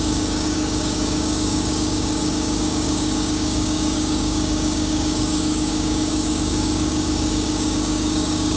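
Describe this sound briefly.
Glass-bead blast cabinet in use: loud, steady hiss of the blast gun spraying glass beads against a steel speaker cabinet, stripping paint, over a steady machine hum.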